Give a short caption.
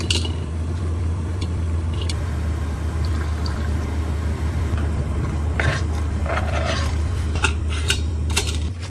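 Clinks and knocks of a metal pot and utensils on a gas stove as bean sprouts are put into a pot of water, in scattered clusters over a steady low hum.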